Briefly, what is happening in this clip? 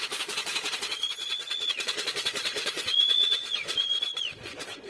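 A person whistling to call racing pigeons in to the loft. There is one long whistle and a short one.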